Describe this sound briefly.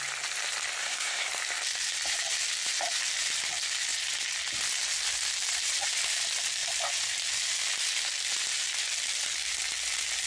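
Shredded perilla leaves frying in a hot pan.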